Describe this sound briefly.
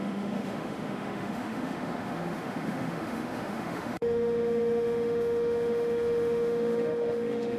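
Olive oil mill machinery running: a steady electric-motor hum with a whine.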